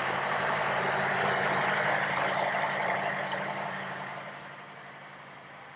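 Oshkosh HEMTT 8x8 truck's diesel engine idling steadily, a low even hum under a hiss. A single sharp click about three seconds in, after which the sound fades quieter over the next couple of seconds.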